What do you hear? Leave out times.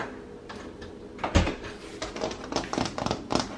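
Fingers and nails tapping and clicking on a faux-brick backsplash panel, testing it; the panel is not real brick.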